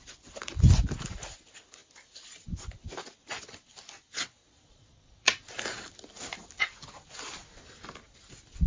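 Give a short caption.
Glossy slime being squeezed, folded and stretched by hand: a dense, irregular run of wet clicks, crackles and pops as air pockets in the slime burst.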